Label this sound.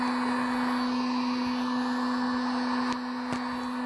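heat gun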